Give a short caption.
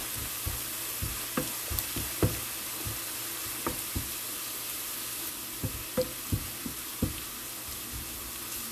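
Minced garlic and shallots frying in oil in a nonstick pan: a steady sizzle, with scattered knocks and scrapes of a wooden spatula stirring them.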